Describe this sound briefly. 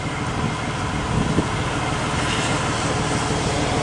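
A fire truck's diesel engine idling steadily.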